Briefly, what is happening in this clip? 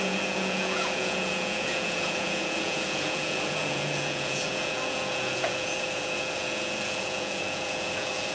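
Cabin sound of a Kawasaki C151 EMU slowing down.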